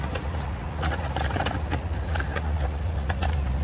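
Low, steady outdoor rumble with faint scattered clicks and rustles.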